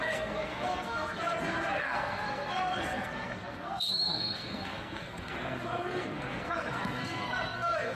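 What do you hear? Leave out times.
Many spectators' voices shouting and calling out at once in a gymnasium.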